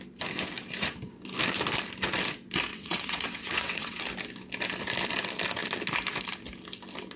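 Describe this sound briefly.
Clear plastic zip-top freezer bag crinkling and rustling in irregular bursts as hands fill it with raw burger patties, press the zip closure and smooth the bag around the meat.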